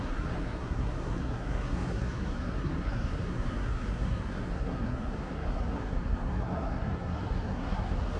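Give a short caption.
Steady road traffic noise, with no single event standing out.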